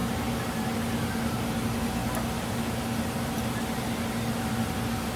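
Steady machine hum, a constant drone over a noisy whir, from the water chiller and fans running with a K40 CO2 laser engraver; one faint click about two seconds in.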